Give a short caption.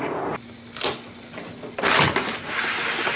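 Handling noise of a handheld camera at a window indoors.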